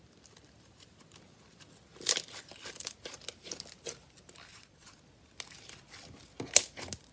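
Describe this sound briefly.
Slime and soft modelling clay being pressed, pulled and torn apart by hand, giving sharp sticky crackles and tearing sounds in short clusters with quiet pauses between.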